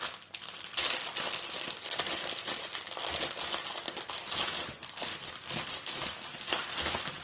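Small plastic bags of resin diamond painting drills crinkling and rustling as they are handled and sorted, with many small crackles.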